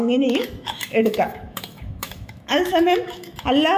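A metal spoon clinking and scraping against a stainless-steel blender jar as it is emptied into a glass bowl, with a few sharp clinks around the middle. A woman speaks briefly in between.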